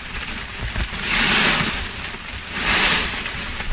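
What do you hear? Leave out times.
A blade chopping bamboo.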